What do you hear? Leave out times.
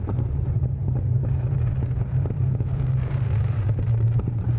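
Fireworks display going off: a rapid run of sharp pops and crackles over a steady low rumble.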